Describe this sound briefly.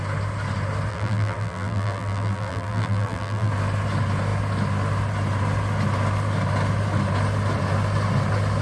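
Tractor engine running steadily as it pulls and drives a small square baler through its PTO shaft, with a low hum that slowly grows louder as the tractor draws nearer.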